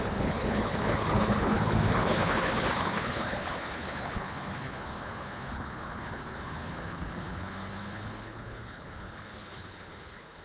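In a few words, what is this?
train and cars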